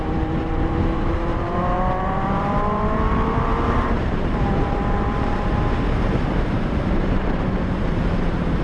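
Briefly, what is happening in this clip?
Large-displacement motorcycle engine pulling under acceleration.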